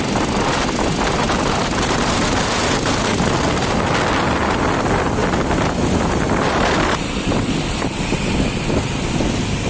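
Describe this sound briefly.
Motorcycle ride on a Bajaj Pulsar 220F: steady wind rush over the microphone with the single-cylinder engine running underneath.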